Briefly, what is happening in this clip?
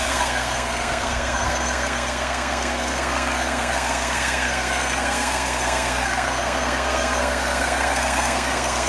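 Hyundai Galloper 4x4's engine running steadily at low revs as it creeps through deep snow. A higher tone wavers up and down over it throughout.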